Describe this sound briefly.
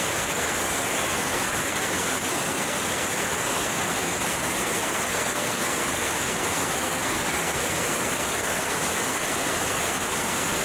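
Steady rush of airflow over a camera microphone mounted under the wing of a Cessna 205 in flight, an even wind noise with no engine tone standing out.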